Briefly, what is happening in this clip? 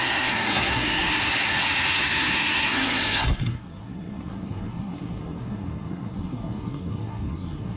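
GEPRC CineLog 35 cinewhoop's motors whining, the pitch rising and falling with the throttle.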